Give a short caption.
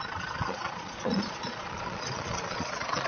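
Mahindra Yuvo 575 DI tractor's diesel engine running. The first part is noisy with scattered sharp clicks and knocks.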